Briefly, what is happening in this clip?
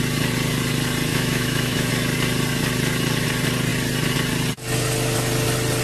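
Water splashing as a bucket is tipped out.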